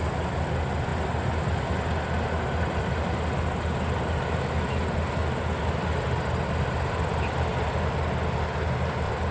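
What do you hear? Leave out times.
Palesse GS12 combine harvester running steadily while it unloads grain through its auger, heard as a steady low engine drone from across the field.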